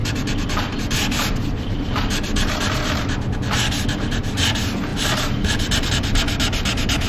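Pen scratching across paper as a document is signed, under a dense, irregular patter of quick clicks in bursts, typical of press photographers' camera shutters firing.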